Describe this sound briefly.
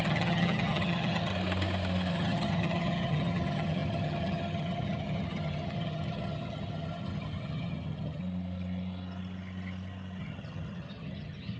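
Kubota rice combine harvester working in the field.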